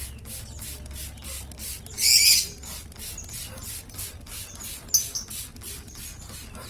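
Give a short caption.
Hand-pump spray bottle squirting water over a lovebird held in the hand.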